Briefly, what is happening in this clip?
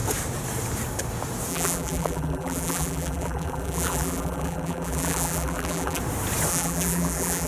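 Winter-jacket fabric rustling in short, irregular swishes as two people push against each other arm to arm, over a steady low outdoor rumble.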